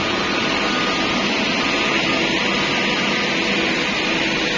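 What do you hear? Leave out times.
Electric train standing or moving slowly beside the platform, giving a steady humming drone.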